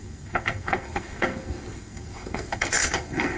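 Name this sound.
screwdriver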